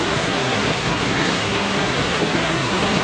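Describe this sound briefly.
Steady, even hiss with no distinct events: constant background noise under a tent.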